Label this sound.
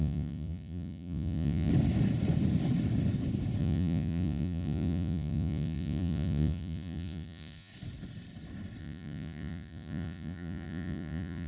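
cricket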